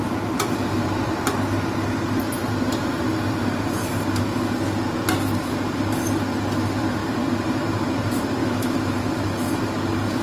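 A ladle stirring a thin tomato mixture in a stainless steel pressure cooker pot, clinking sharply against the metal about ten times, over a steady low hum.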